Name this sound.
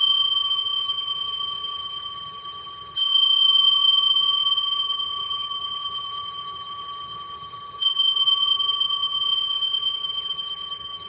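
bell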